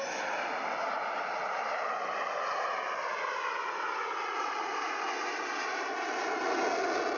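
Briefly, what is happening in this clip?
F-16 fighter jet's engine passing in a display flypast: a loud, continuous rushing jet noise with a slowly shifting, phasing tone.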